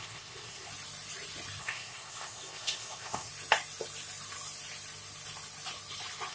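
Pork frying in red curry paste in a pan: a steady, quiet sizzle, with a metal spoon stirring and scraping in short clicks and taps, the sharpest about three and a half seconds in.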